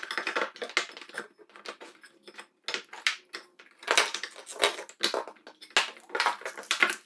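Hair dryer power cord being wound around a wall-mounted hair dryer holder: irregular rustling, scraping and light clicking as the cable is handled against the holder.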